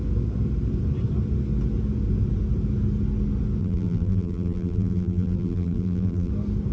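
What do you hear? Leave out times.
Steady cabin noise inside a Boeing 737-800 in flight: the CFM56-7B engines and airflow drone evenly, with a steady low hum over the rumble.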